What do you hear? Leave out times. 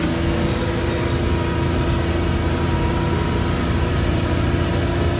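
Car engine running and road noise heard from inside the moving car's cabin: a steady low rumble.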